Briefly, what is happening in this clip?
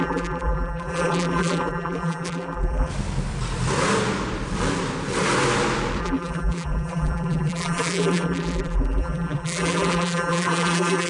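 Monster truck engine revving hard in repeated surges.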